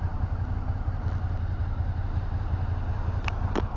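Suzuki Gladius 645 cc V-twin motorcycle engine running steadily at low revs, a deep even pulse. Two short sharp clicks come near the end.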